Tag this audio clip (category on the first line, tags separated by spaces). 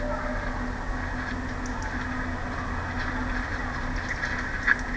Soundscapes > Nature
alice-holt-forest weather-data natural-soundscape artistic-intervention modified-soundscape Dendrophone data-to-sound soundscape raspberry-pi sound-installation nature field-recording phenological-recording